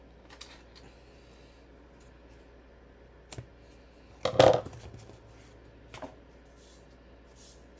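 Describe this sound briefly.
Sparse small handling sounds of paper-crafting with foam tape and scissors: occasional light clicks and rustles.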